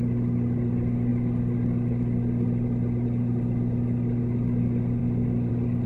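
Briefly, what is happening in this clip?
Steady low hum of a reef aquarium's pumps, picked up underwater through a waterproof camera housing.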